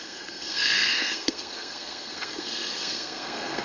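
Two short breathy sniffs, the first about a second in and a softer one near three seconds, with a single sharp click between them and a couple of faint knocks as the magnet and its catch are handled.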